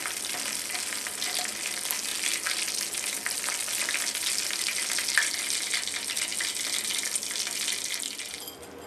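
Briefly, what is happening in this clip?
Chicken wings deep-frying in hot oil in a wok, a steady sizzle with a spatula stirring them.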